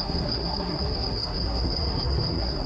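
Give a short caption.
Crickets chirring steadily in one unbroken high-pitched drone, over the low, distant rumble of a Boeing 747-400F freighter's jet engines as it taxis.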